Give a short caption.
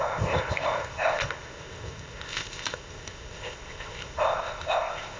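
Scattered sharp knocks and clicks as a spring basin is cleaned out by hand.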